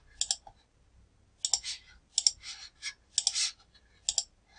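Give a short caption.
Scattered clicks of a computer keyboard and mouse, some single and some in quick pairs, with short quiet gaps between them.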